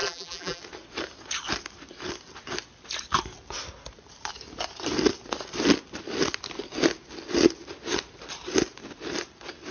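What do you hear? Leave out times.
Close-miked crunching of ice cubes being bitten and chewed.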